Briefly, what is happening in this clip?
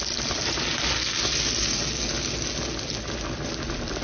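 Food sizzling steadily in a frying pan on an induction hob.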